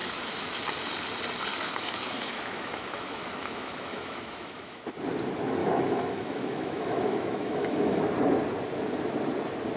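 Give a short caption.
Bacon strips dropped into a hot stainless steel mess tin on a gas stove, sizzling as they fry.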